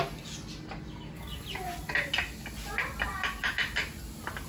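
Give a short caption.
Kitchenware clinking and knocking: a small glass bowl and utensils tapping against a cast-iron skillet and the counter as chopped garlic is tipped into the oiled pan.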